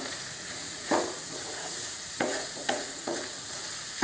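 Wooden spatula stirring and scraping sauce-coated vegetables and scrambled egg in a non-stick kadai, over a steady sizzle of frying, with a few sharp knocks and scrapes of the spatula against the pan.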